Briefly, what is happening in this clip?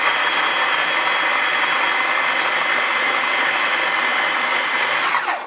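Small electric mini chopper (push-top food processor) running steadily with a motor whine, blending chicken and canned food into a wet puree.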